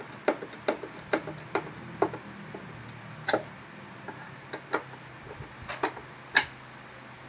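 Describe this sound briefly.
Hand screwdriver driving wood screws through a loudspeaker driver's frame into a plywood baffle: irregular small clicks and ticks.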